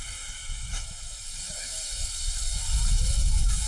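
Steady hiss of steam from the steam locomotive Swordfish as it runs around its train, with a low rumble swelling about three seconds in.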